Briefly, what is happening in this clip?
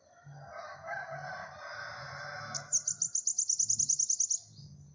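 Caged bananaquit (sibite) singing.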